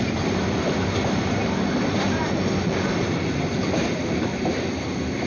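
Train rolling slowly out of the station: a steady rumble with wheels clicking over rail joints and points.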